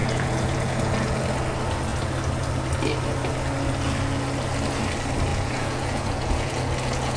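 Lentil and bottle gourd curry bubbling at a simmer in a pan, with a spatula stirring through it in the second half. A steady low hum runs underneath.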